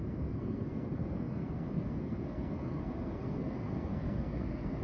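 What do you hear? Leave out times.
Ocean surf breaking and washing up a sandy beach, a steady rush of water.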